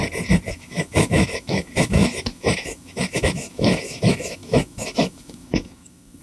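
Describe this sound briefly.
Pentel PG5 mechanical pencil with a mpingo wood barrel writing in cursive on lined paper.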